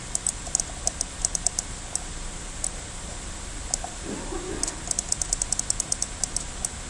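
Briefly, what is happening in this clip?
Light, quick computer clicks in scattered runs.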